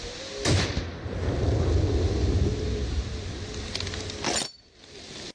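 Two sharp, loud cracks about four seconds apart, the first the loudest and followed by a low rumble: gunshots fired at a wild boar in the reeds.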